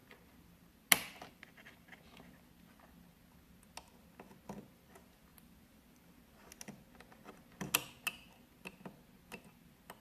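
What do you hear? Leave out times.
Scattered sharp plastic clicks and light handling noise as wire connectors are pushed onto a coffee machine's control board and the wires are handled, irregularly spaced.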